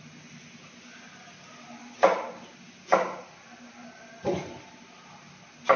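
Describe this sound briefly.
Kitchen knife chopping sweet potato on a cutting board: about ten sharp knocks at irregular intervals, some harder than others.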